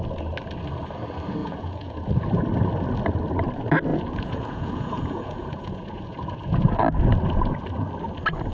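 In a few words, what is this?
scuba bubbles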